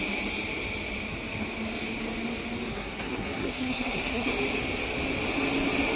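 E235-1000 series electric train pulling out and gathering speed along the platform: the whine of its inverter-driven traction motors climbs slowly in pitch over the steady rumble of the cars running on the rails, growing a little louder near the end.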